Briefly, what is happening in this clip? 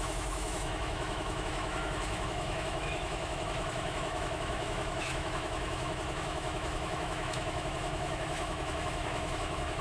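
A steady mechanical hum with a fluttering, engine-like pulse, like a small engine idling.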